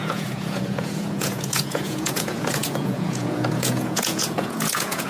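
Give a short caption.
Vinyl wrap film being rubbed down with a felt-edged squeegee and handled on a scooter's plastic body panel.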